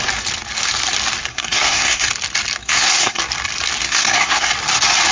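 Clear plastic bag crinkling in uneven bursts as it is handled and pulled open.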